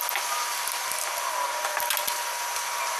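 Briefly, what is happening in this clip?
Small metal clicks and clinks of piston rings and engine parts being handled on a workbench, over a faint steady tone.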